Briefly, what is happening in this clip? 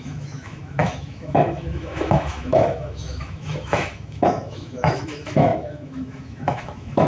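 Tennis rackets hitting a soft, low-bounce exercise ball back and forth, with the ball bouncing on concrete.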